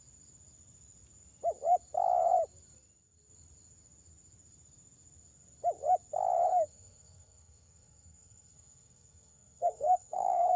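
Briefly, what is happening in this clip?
Spotted dove cooing in a soft voice.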